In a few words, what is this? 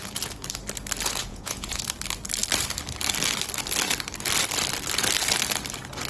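plastic bag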